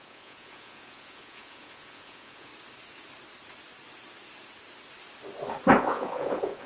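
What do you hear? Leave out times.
Steady rain hiss.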